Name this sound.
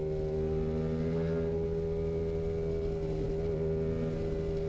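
motorcycle engine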